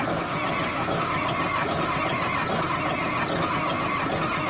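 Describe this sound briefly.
Diesel engine of a Shantui SD16 bulldozer running just after a hard cold start in frost.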